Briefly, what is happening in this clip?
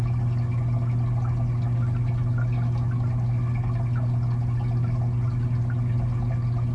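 Fish-tank filter and circulating water heard underwater: a steady low hum with a constant watery rush.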